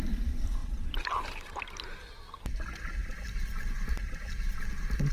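Muffled low rumble and bubbling of water, as heard by an action camera held underwater while people swim, with a few faint clicks. It cuts off suddenly near the end.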